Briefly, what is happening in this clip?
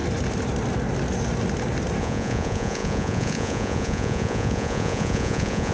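Steady road noise from a vehicle driving on an asphalt highway, heard inside the cabin: engine drone and tyre rumble, even throughout.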